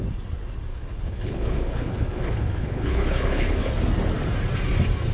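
Motorcycle engine running at low speed with wind noise on the microphone, getting somewhat louder about a second in.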